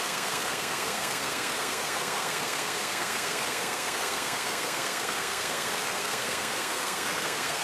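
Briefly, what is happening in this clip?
Small mountain-stream waterfall, water falling in two strands over rocks and splashing into a shallow pool: a steady, even rushing that does not change.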